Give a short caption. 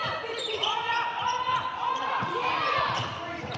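A basketball dribbled on a hardwood court during live play, with players' voices calling out and high-pitched shoe squeaks on the floor.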